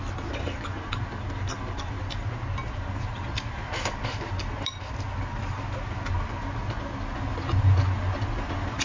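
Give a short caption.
Close-up eating sounds: chewing and wet mouth noises, with scattered sharp clicks of wooden chopsticks against a ceramic bowl. A steady low hum runs underneath.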